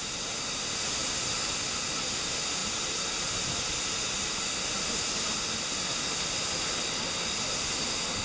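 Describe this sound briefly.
Steam hissing steadily from around the cylinders of LMS Fowler 4F 0-6-0 steam locomotive 44422 as it stands at the platform, an even hiss with no exhaust beats.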